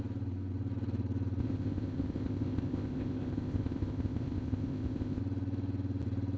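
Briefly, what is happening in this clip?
Motorcycle engine running steadily at idle.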